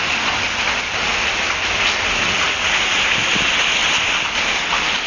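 Heavy rain pouring steadily onto a concrete courtyard and garden foliage, a loud, even hiss. It breaks off completely for about half a second near the end, then carries on.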